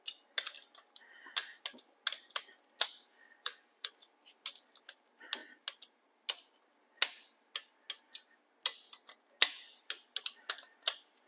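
Click-type torque wrench ratcheting and clicking off as the main bearing cap bolts of a Miata engine block are tightened to the set 40. Sharp clicks come at an uneven pace, every half second to a second, some much louder than others.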